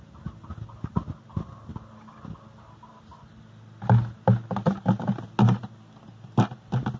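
Irregular knocks and thumps close to the microphone, a few light clicks at first, then a quick uneven run of louder knocks from about halfway through.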